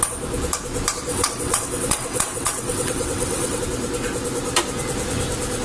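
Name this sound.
metal tapping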